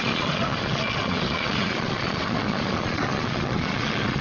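Heavy machinery engine running steadily, the mobile crane lifting the aircraft fuselage section, with wind buffeting the microphone. A single sharp click about three seconds in.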